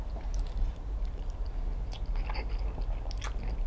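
A person chewing a mouthful of mashed potato, gravy and sausage: soft wet mouth sounds with a few short clicks scattered through.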